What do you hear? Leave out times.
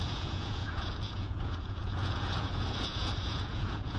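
Wind buffeting the microphone of a skier's moving camera, a loud, steady rumble. Over it, skis scrape and hiss across packed snow in long swells that come and go with the turns.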